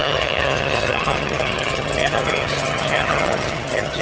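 A-10 Thunderbolt II's twin TF34 turbofan engines passing overhead: a steady rush of jet noise with a high whine that falls in pitch and fades in the first second.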